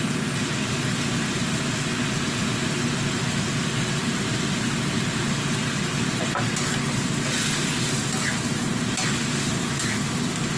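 Sliced bottle gourd sizzling in a wok over a gas burner, with a steady low hum underneath and a few sharp clicks about two-thirds of the way through.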